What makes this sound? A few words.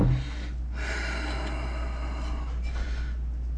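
pump parts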